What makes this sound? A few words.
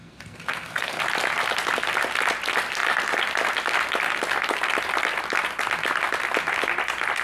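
audience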